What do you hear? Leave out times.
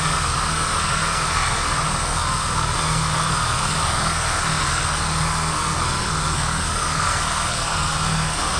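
Milling machine spindle running as an end mill cuts a keyway into a steel shaft, under the steady hiss of a mist coolant sprayer.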